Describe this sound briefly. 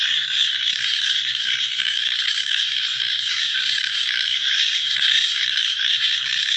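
Dense chorus of many frogs calling together, a continuous massed din.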